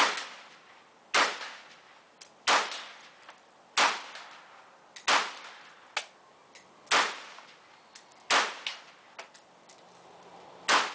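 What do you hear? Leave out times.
Zastava M85 PAP AK-style pistol in 5.56 firing semi-automatic.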